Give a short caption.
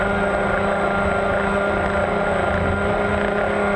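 Motors and propellers of a radio-controlled FPV aircraft, heard from on board, running at a steady pitch in flight, with a low gusty rumble of wind on the microphone.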